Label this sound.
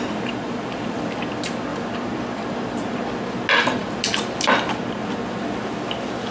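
spoon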